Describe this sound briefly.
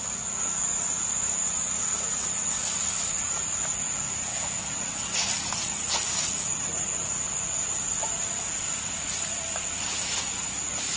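Insects chirring in a steady, high-pitched, unbroken drone, over a faint low hum. Scattered short clicks and rustles come from footsteps and handling.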